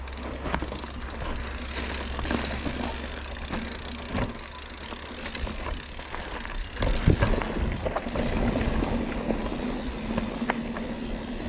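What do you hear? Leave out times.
Mountain bike riding down a dirt forest trail: knobby tyres rolling over dirt, leaves and roots, with the bike rattling and scattered sharp knocks and clicks from the frame and chain over bumps.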